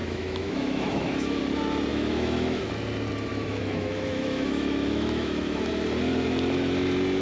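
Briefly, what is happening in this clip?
Motorcycle engine running while riding, its pitch rising and falling repeatedly as the throttle is opened and eased off, over a steady rushing noise.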